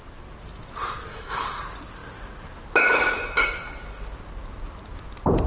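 Kettlebell training: a sharp metallic clank with a brief ringing tone about three seconds in, a smaller knock just after, and a heavy dull thump near the end. Two soft breaths come first.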